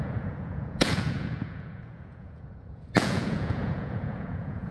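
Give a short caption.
Kush canister shell fireworks going off one after another.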